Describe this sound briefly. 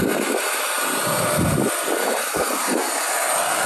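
Electric heat gun running steadily, its fan blowing hot air to shrink heat-shrink tubing over spliced power-cord wires.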